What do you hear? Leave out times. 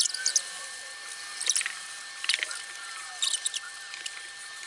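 Several pens scratching and squeaking on paper in short, irregular strokes as people draw, over a faint steady tone.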